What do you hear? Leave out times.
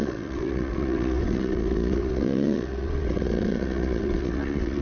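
KTM dirt bike engine being ridden hard, revving up and down over and over as the throttle opens and closes.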